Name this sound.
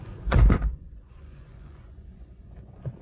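car door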